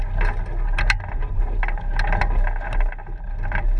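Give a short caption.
A Mirror sailing dinghy under way, heard from a camera on its boom: wind rumbling on the microphone and water washing along the hull, with a steady clatter of quick knocks and rattles from the boat's fittings and rigging.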